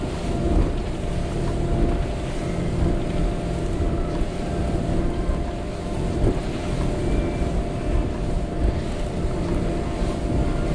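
Fishing boat running at speed on open water: a steady outboard engine drone with water rushing past the hull and wake, and wind on the microphone.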